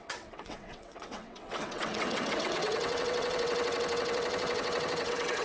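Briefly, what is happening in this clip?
Ricoma MT-1501 15-needle embroidery machine stitching a logo onto a hooded sweatshirt. A few scattered clicks come first.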